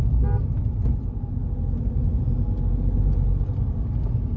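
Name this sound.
car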